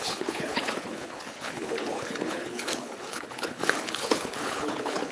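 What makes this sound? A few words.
voices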